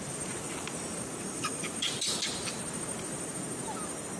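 A quick cluster of five or six sharp clicks about two seconds in, over a steady outdoor background with a thin, high, steady whine.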